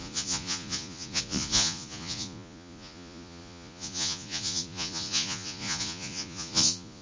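Typing on a computer keyboard: quick irregular runs of keystrokes, pausing for about a second and a half around two seconds in, then resuming, with a couple of harder key presses near the end.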